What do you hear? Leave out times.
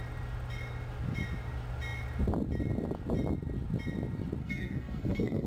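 Norfolk Southern diesel freight locomotives sound a multi-chime air horn as they approach and pass a grade crossing.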